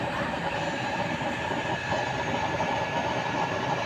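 Homemade waste-oil stove's nozzle burner running with a blue flame: a steady rushing noise of flame and forced air, with a faint steady whine.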